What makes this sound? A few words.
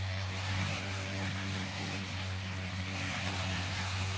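ocean waves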